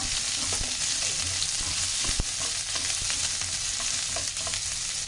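Baby corn and carrot slices sizzling in hot oil in a pan, with a wooden spatula scraping and knocking against the pan as they are stirred. The sizzle eases slightly toward the end.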